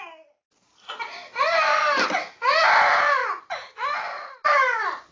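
A young child crying in about four long wails, each rising and then falling in pitch, starting about a second in after a short falling whimper and a brief pause.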